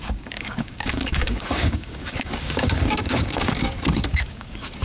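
Irregular clicks, knocks and rustles of handling in a small boat, over a low rumble, busiest in the middle and the latter part.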